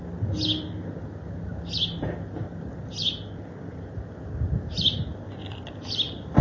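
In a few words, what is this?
bird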